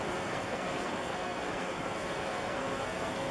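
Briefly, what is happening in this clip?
Steady drone of a large container ship passing close, its machinery giving a faint even hum, under a broad hiss of wind and water.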